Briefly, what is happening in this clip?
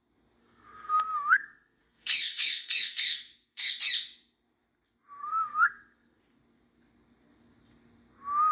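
Caged rose-ringed parakeet squawking in two rapid runs of four or five harsh calls.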